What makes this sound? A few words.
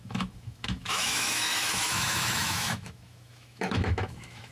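cordless drill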